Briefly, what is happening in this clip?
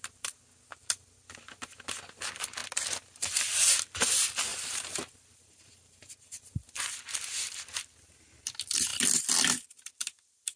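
Hands handling plastic packaging and paper: rustling and crinkling of plastic bags and a grey plastic mailer bag.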